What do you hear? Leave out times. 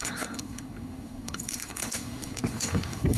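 Scattered light clicks and taps from handling trading cards and booster packs on a play mat.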